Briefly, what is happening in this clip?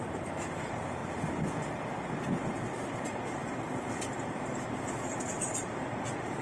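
Steady running noise heard inside an X73500 diesel railcar under way.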